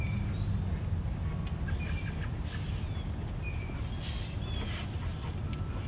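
Outdoor ambience: small birds chirping and calling in short scattered notes over a steady low rumble.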